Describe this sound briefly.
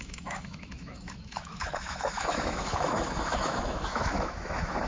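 Black Labradors playing in a river.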